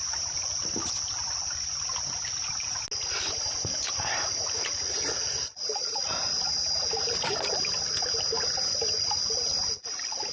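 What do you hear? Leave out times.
Trickling water over a steady high-pitched insect drone, with scattered small clicks and knocks.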